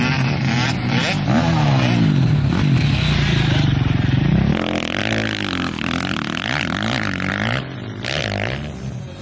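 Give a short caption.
Motocross dirt bikes revving hard and easing off on a dirt track, engine pitch climbing and dropping over and over. The sound breaks off and changes abruptly several times.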